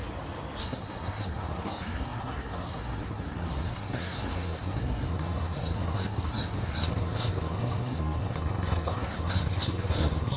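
Water gushing out of a concrete culvert pipe into a stream: a steady low rush that grows louder. A bird calls several times in quick series of short, falling chirps, and near the end a hooked fish splashes at the surface.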